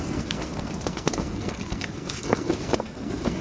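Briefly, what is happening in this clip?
Strong wind buffeting a polar pyramid tent: a steady rumble with irregular snaps and rattles of the canvas.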